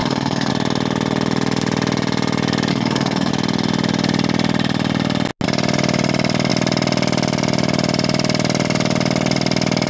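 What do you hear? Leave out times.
Mindrill Yodha-200 pneumatic crawler drill drilling into the ground, its air-driven hammer and rotation running steadily while compressed air blows dust out of the hole.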